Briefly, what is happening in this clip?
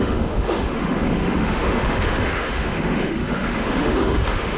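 Mountain bike riding down a dirt trail: steady wind rush on the action camera's microphone and tyre rumble, with scattered knocks and rattles from the bike over the rough ground.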